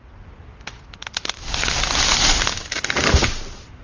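A burst of crackling and crunching: scattered sharp clicks at first, thickening into a dense crunching noise for about two seconds, then cut off abruptly just before the end.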